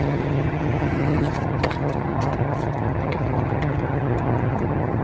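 Outdoor court ambience with a steady low rumble, and now and then a sharp knock from a basketball bouncing on the concrete court; the loudest knock comes about one and a half seconds in.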